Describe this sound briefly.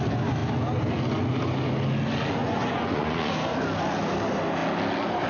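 A field of Sport Mod dirt-track race cars running laps, their V8 engines revving and easing as the pack goes around.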